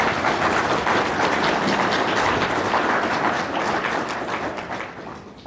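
Audience applauding, the clapping thinning out and dying away near the end.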